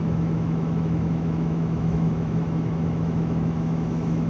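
Steady room background noise: a constant low hum with an even hiss, as from a room's air conditioning.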